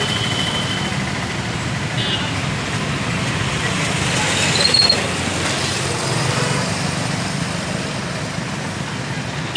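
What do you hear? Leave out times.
Steady road-traffic noise from a nearby street.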